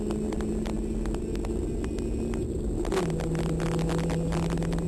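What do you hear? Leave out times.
Race car's engine heard from inside the car, running hard at speed.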